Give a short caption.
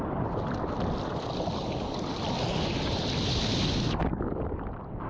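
Wind and ocean surf rushing on the microphone in an even roar.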